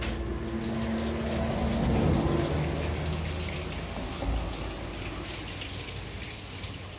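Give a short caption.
Tap water running steadily onto a plucked chicken and the hands washing it at a metal sink table.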